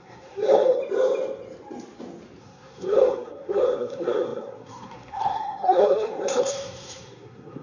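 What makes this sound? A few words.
dog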